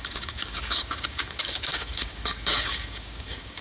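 Small scissors snipping through thin cardboard packaging: a faint, irregular series of short snips.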